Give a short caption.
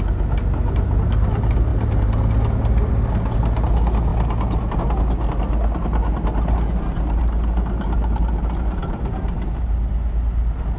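Small crawler bulldozer's diesel engine working under load as it pushes soil.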